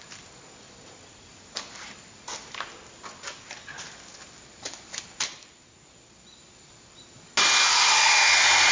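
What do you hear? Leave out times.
Makita RT0701C trim router.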